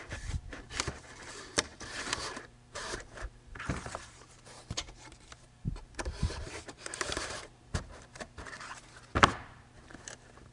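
Stiff corrugated board divider panels scraping, rubbing and knocking as they are slid down into the slots of a corrugated box. The loudest is a sharp knock about nine seconds in.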